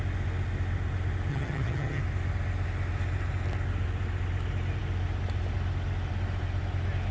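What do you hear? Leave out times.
Heavy diesel engine running steadily at idle, a low, even drone that does not change.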